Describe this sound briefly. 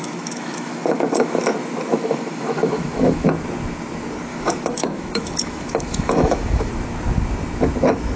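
Small wrench clinking and scraping against the metal fittings of a fuel pressure regulator as they are tightened: scattered sharp metallic clicks.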